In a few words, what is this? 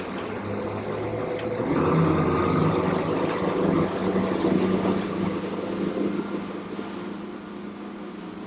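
outboard engine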